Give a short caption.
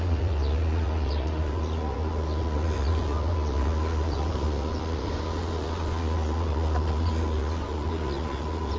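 Steady low rumble of city traffic, with a thin, steady whine riding over it.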